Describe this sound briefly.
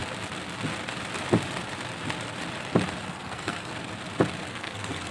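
Heavy rain pelting the car's windshield and roof, heard from inside the cabin.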